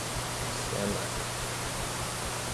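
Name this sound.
hiss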